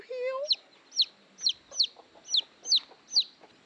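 A baby chicken chick held in a hand, peeping loudly: about ten short, high, falling peeps, two or three a second, typical of a chick separated from its hen. A brief lower call rises just after the start.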